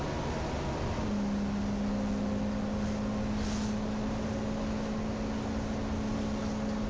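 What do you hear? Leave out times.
A Volvo B9TL bus's engine cooling fan whining over the running engine, heard inside the bus while it is under way.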